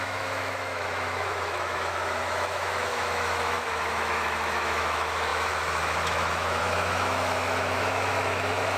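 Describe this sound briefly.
Ford 9700 tractor's 6.6-litre (401 cu in) six-cylinder diesel running steadily under plowing load, pulling a five-bottom moldboard plow.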